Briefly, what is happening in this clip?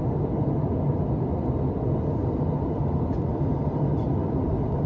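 Cabin noise of a Boeing 737-900ER taxiing, heard from a window seat: its CFM56 jet engines run at low power, making a steady rumble with a low hum.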